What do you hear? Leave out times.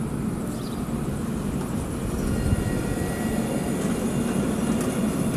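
Alstom Citadis electric tram passing close by at low speed: a steady rumble of steel wheels on the rails.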